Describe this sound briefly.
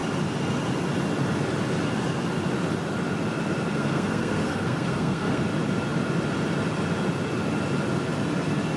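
Helicopter engine and rotor noise heard inside the cabin in flight: a loud, steady drone with a few constant high-pitched tones running over it.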